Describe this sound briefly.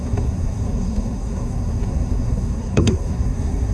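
Handling noise from tying fishing line to a skirted jig close to the microphone.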